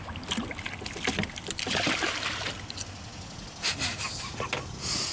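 A hooked bowfin (mudfish) splashing beside a bass boat as it is lifted from the water and handled, with scattered knocks and rustles on the boat. A low steady hum runs underneath.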